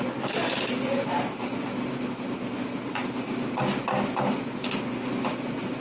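Scattered light computer clicks: a pair near the start and a quick run of four or five around three and a half seconds in, over a faint steady hum.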